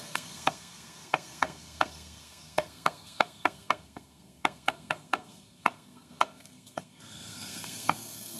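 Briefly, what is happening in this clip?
Butcher's cleaver chopping goat meat on a wooden stump block.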